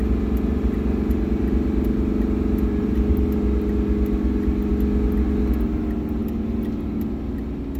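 Cab interior sound of a 2002 Chevrolet Silverado's 6.6-litre Duramax LB7 turbodiesel V8 running at road speed under load, easing off slightly near the end before it cuts off suddenly. The truck is short of power under load because actual fuel rail pressure sits far below what the computer commands (code P1093).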